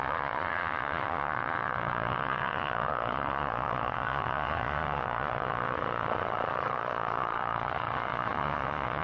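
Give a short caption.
Airbus Helicopters H135 with its twin turbine engines, main rotor and Fenestron ducted tail fan running steadily as it hovers low and sets down.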